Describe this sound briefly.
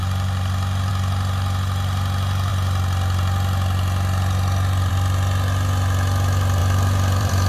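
1950 Farmall Cub tractor's four-cylinder engine running steadily under light load as it pulls plow shanks through tilled soil, making up rows.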